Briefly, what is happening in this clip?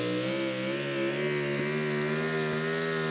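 Pro stock 4x4 pulling truck's engine at full throttle as it hauls the weight-transfer sled.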